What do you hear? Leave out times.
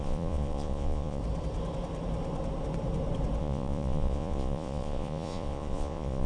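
Car driving along at steady speed.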